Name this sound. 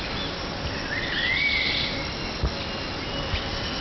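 birds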